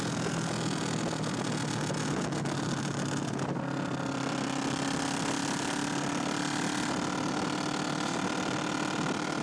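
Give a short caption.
2006 Kawasaki Vulcan 500 LTD's 498 cc parallel-twin engine running through a straight-pipe exhaust, loud and meaty, its engine speed rising and falling several times as it is revved and let back down.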